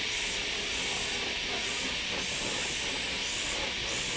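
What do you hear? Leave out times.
1/6-scale FMS Jimny LJ1 RC crawler driving over a dirt trail: its electric motor and gears whine steadily under a hiss of tyres on dirt and leaves.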